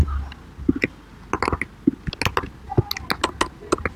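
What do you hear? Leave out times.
Computer keyboard typing: irregular key clicks coming in quick clusters with short pauses between them.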